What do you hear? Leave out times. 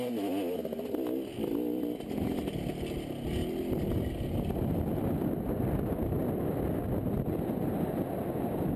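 KTM 250 SX two-stroke dirt bike engine under way, revving up and down over and over as the throttle is worked.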